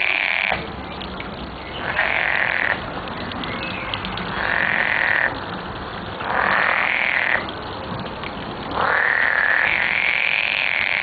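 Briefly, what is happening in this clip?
Water frogs (Pelophylax, the Dutch 'groene kikker') croaking, with their paired vocal sacs puffed out at the mouth corners.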